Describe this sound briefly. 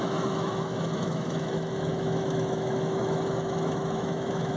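John Deere 3720 compact tractor's three-cylinder diesel engine running steadily under load while it pulls a rotary cutter (bush hog) through tall grass, heard from inside the cab, with a steady whine over the engine.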